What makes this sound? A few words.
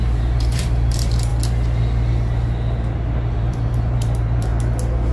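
surgical forceps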